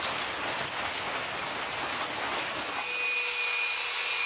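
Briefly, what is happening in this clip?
Rain falling on a metal shed roof, a steady hiss.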